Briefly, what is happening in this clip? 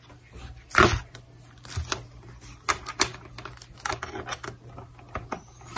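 Hands handling a power bank and its plastic wrapping: scattered crinkling and light clicks.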